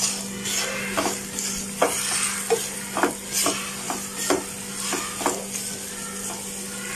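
A wooden spatula stirring and scraping lumpy, half-melted sugar around a non-stick frying pan as it is melted down for caramel, with a run of sharp knocks of the spatula against the pan through the middle. A steady low hum sits underneath.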